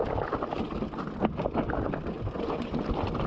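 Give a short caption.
Electric mountain bike riding fast over a loose rocky trail: tyres crunching on stones and the bike rattling with a constant run of small knocks, over a rumble of wind on the microphone.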